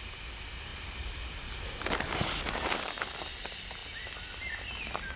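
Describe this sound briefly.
Air hissing out of the open valve of a self-inflating sleeping pad as it is rolled up and pressed flat.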